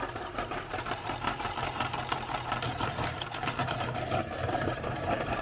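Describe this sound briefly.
Electric meat grinder running steadily, its auger crushing sticks of chalk, with a scatter of crackles and clicks over the motor hum.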